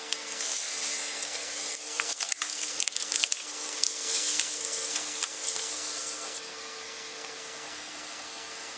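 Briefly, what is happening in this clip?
Felling excavator with a Westtech felling grapple at work: the diesel engine and hydraulics run steadily under dense cracking, snapping and rustling of wood and branches as the grapple grips and drags felled trunks.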